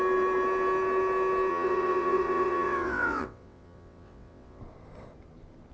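Tail-wheel retract unit's motor running with a steady whine as it lowers the tail wheel. The pitch drops briefly as it reaches the end of its travel, and it stops about three seconds in.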